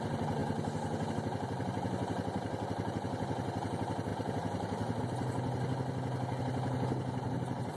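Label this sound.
car engine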